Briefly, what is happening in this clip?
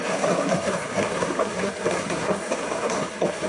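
Siemens IQ1430 washing machine turning its drum: a steady motor whine with the wet load sloshing and pattering inside.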